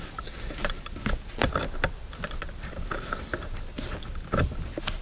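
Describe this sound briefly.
Hands working on an umbrella's metal rib: irregular small clicks, taps and crackles, with the nylon canopy rustling.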